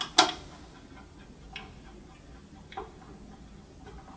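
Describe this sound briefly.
Screwdriver tightening the module retaining screws of a cable TV amplifier module in its die-cast metal housing: scattered sharp metallic clicks and small knocks.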